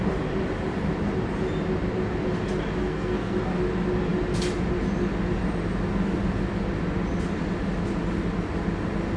Altstadt-Süd, Köln, Deutschland - Wir haben genug gestanden heute
Riding home in the tram in the evening after a visit to the pub with colleagues.
1 March 2012, ~23:00